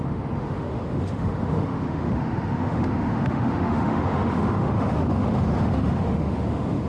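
A car driving past, its tyre and engine noise swelling as it approaches, loudest about five seconds in, then fading away.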